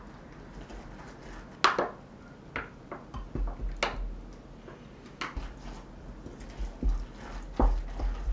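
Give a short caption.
A wooden utensil stirring and scraping a mushroom-and-tuna filling in a glass measuring cup, with scattered clicks and knocks against the glass.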